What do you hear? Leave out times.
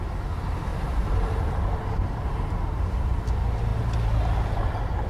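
Steady low rumble of city traffic.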